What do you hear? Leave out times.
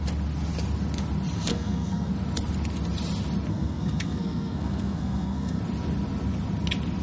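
A steady low rumbling hum with a faint steady whine above it, and scattered faint clicks and ticks.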